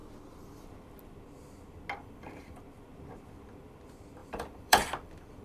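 Low steady background hum with a few light clicks and one sharp knock about four and a half seconds in.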